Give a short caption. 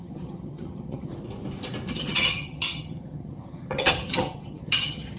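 Scattered metal-on-metal clinks and knocks from hand tools and lug nuts while a car wheel is being taken off.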